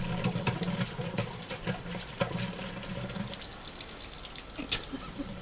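Water pouring and splashing, strong at first and tapering off over several seconds, with a few knocks.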